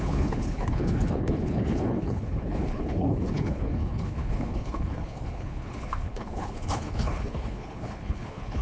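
Wind buffeting the microphone: a loud, continuous rumble with a few short clicks scattered through it.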